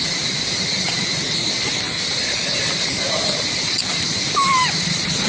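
Steady high-pitched insect drone, with a sharp click about three and a half seconds in, a brief chirp just under a second later and a short rustle near the end.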